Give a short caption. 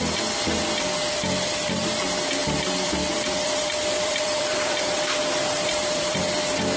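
Electric balloon pump running steadily with a constant mid-pitched whine and rushing air as it inflates a vinyl beach ball, with plastic crinkling and rustling as the filling ball is handled.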